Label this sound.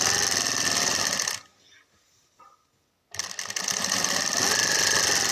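sewing machine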